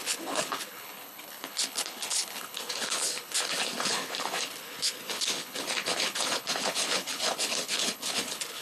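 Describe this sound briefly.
A white mailer envelope being cut and torn open by hand: crinkling and rustling of the wrapping, with sharp clicks and tearing sounds throughout.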